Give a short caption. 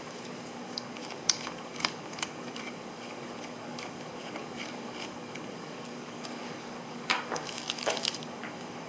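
Small hardware being handled on a carbon-fibre hexacopter frame: metal thumb screws and washers being unscrewed, lifted off and set down, and rubber isolation bushings pushed onto the posts. This gives scattered light clicks and taps.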